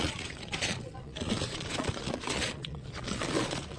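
Plastic product packets crinkling and rustling as they are handled and shifted in a box, loudest in the first second, then quieter scattered crackling.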